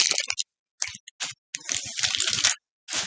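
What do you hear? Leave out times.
Plastic candy packaging crinkling and crackling as it is worked open by hand.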